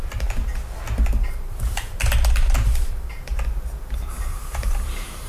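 Computer keyboard keys clicking in irregular clusters, busiest about one and a half to two and a half seconds in, as shortcuts are pressed while retouching.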